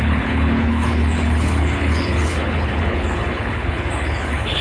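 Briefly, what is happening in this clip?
Outdoor ambience: a steady hiss with a low, uneven rumble, and short high bird chirps scattered throughout.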